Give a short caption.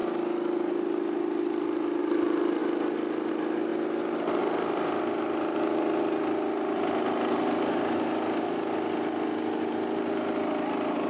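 Small rice husker and milling machine running steadily under load, its motor and belt-driven milling rotor giving a loud, even hum. Over it is a hiss of grain and husks streaming through the mill and out of the chutes.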